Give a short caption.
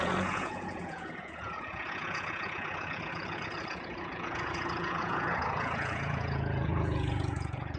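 Mahindra Arjun Novo 605 DI tractor's diesel engine running steadily while driving the front loader, its boom raised.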